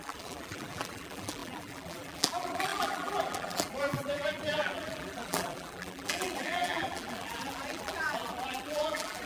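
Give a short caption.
Ball hockey play: players' voices shouting and calling across the rink, broken by sharp cracks of sticks hitting the ball and each other.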